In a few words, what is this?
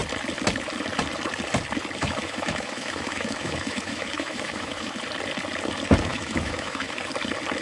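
water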